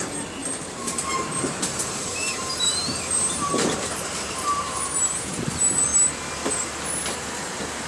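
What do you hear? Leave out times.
Bus terminus din: city bus engines running as buses pull in and move off.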